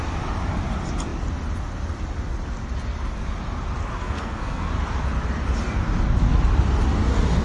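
Street traffic: a steady noise of passing cars, growing louder over the last few seconds.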